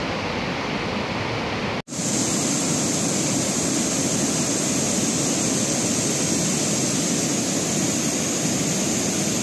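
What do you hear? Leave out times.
Floodwater from an overflowing lake rushing steadily.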